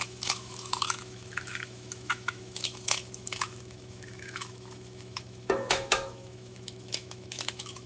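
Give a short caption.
Food sizzling and frying in a pan while a utensil stirs it, clicking against the pan.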